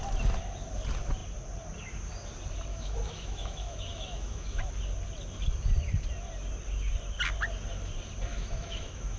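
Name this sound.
birds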